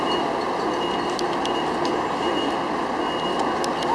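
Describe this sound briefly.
Steady engine and water noise of a boat under way on a river, with a faint high beeping tone that comes and goes in short dashes and a few light clicks.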